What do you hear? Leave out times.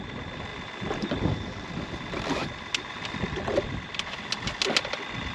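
Gusty wind buffeting the microphone on an open fishing boat, with water slapping the hull.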